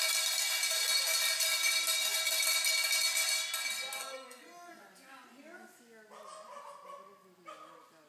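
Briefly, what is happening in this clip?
A person imitating a chicken: shorter clucking cries.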